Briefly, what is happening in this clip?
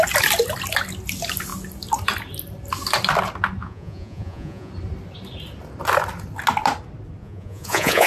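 A hand stirring and squeezing thick muddy water in a plastic tub: wet squelching and sloshing in irregular spells.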